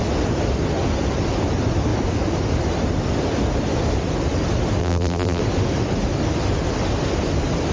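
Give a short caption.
Dry Falls, a tall waterfall in heavy flow, roaring steadily as the water plunges into its pool.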